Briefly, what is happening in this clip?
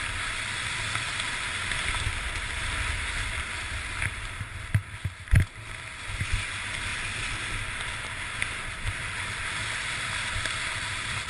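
Continuous hiss of sliding downhill over snow, with wind rumbling on the camera's microphone.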